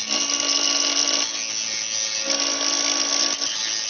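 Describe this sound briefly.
Small electric angle grinder with a thin cut-off (zip cut) disc running, quickly touching up the teeth of a portable bandsaw mill's blade one after another.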